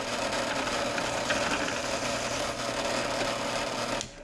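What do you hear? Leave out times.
Drill press running and boring a hole through a short piece of wooden dowel clamped in a vise.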